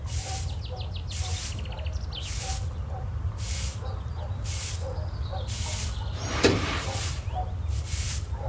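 Broom sweeping a tiled courtyard floor, one swish about every second. A single sharp clack about two-thirds of the way through is the loudest sound.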